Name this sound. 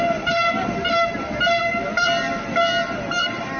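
horn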